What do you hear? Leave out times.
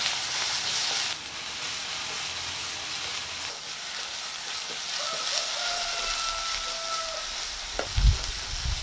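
Ground green chilli and shallot paste sizzling loudly as it fries in hot oil in an iron kadai, stirred with a spoon.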